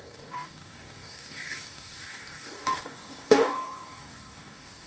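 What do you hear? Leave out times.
Bacon sizzling in a pan over campfire coals, with a knife clicking and scraping against the pan as the slices are moved.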